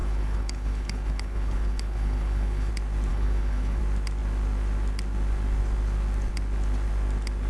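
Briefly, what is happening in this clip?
Steady low electrical hum and hiss.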